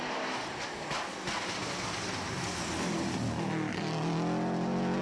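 A Subaru Impreza rally car's turbocharged flat-four engine running flat out as the car comes past, with loud road and tyre noise. About four seconds in the engine note dips briefly, then holds steady at high revs.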